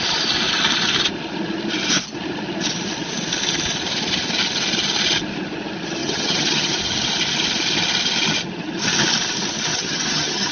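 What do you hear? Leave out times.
A tool working a piece of wood spinning on a lathe.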